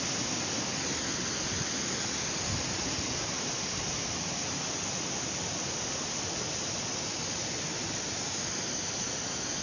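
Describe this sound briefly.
Steady rushing of a mountain stream cascading down a rocky gully in a series of small waterfalls.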